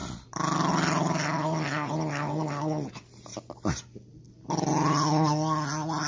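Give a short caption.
Small Chihuahua-type dog growling in three long, wavering runs.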